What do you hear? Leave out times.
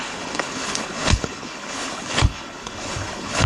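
Firewood being chopped with a hatchet.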